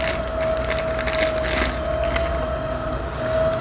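Engine noise from a passing noisy truck: a steady whine held on one pitch over a low rumble. Light rustling of a plastic parts bag being opened sits on top.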